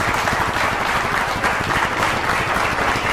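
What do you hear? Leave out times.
A crowd applauding: dense, steady hand-clapping from many people.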